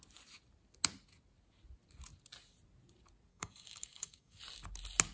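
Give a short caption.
A plastic pry tool scraping and clicking under the Enter keycap of an Apple Magic Keyboard as it slides around the keycap's metal bar and works the clips free.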